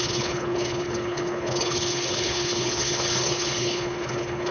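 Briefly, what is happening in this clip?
Wood lathe running with a steady hum while a gouge cuts a spinning black walnut blank, giving a continuous cutting hiss that breaks off briefly again and again.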